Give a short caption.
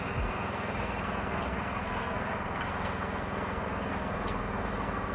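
Small petrol engine driving an FFC-15 disc mill, running steadily while mung beans are ground into flour.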